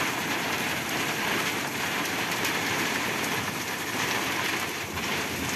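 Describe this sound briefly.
Heavy rain pouring steadily, the drops drumming on the roof overhead.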